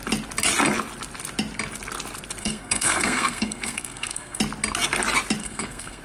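A steel ladle stirring thick spinach dal in a coated pot, scraping and knocking against the pot in uneven strokes about every two seconds.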